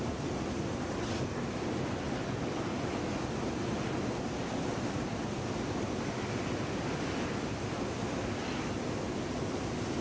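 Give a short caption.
Steady, even rumbling noise of a long metro escalator running while being ridden, with a few faint, brief higher sounds scattered through it.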